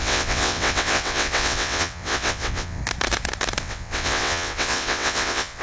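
Consumer firework crackling: a dense, rapid run of small sharp pops that thins briefly a few times.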